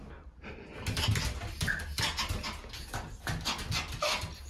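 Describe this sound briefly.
Toy poodle giving short, high whines and yips, several of them, among scattered clicks and scratches of its claws on the bathtub.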